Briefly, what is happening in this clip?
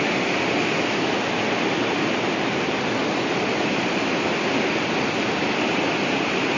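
Water gushing from an inlet pipe into an open filter bed at a water treatment plant, a steady, unbroken rushing.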